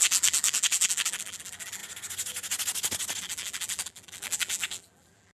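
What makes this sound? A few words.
sanding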